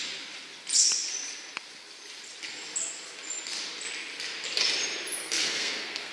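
Futsal play on an indoor court: sneakers squeaking on the hall floor in short high chirps, with a couple of sharp ball kicks about a second and one and a half seconds in.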